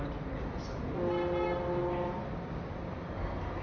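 A horn-like steady chord sounding once for a little over a second, starting about a second in, over a steady low hum.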